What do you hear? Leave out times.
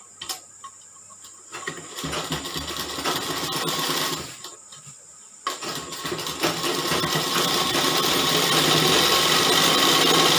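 Sewing machine running as it stitches a seam, in three runs.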